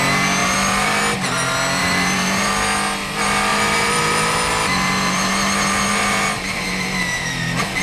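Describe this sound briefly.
Ligier JS2 R's Ford 3.7-litre V6 heard from inside the cockpit, revving hard under full throttle and rising in pitch.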